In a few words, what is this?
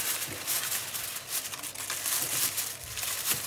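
aluminium foil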